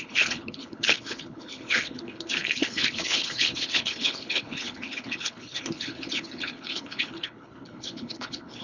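Disposable plastic gloves crinkling, with soft squishing of coxinha dough, as hands roll a ball of it between the palms.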